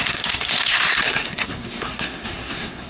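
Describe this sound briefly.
A foil Pokémon card booster pack being opened by hand.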